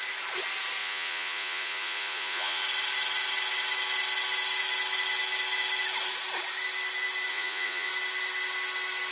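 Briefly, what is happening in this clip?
CNC router spindle spinning a 1/16-inch flat end mill as it cuts 1/8-inch plywood: a loud, steady high-pitched whine with a few brief dips in pitch as the cut goes on.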